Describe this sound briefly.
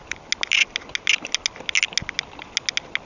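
Mountain bike rattling over a rough, rocky dirt trail.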